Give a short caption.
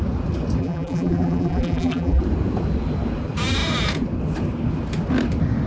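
Steady low rumble inside an N700S Shinkansen car running at speed.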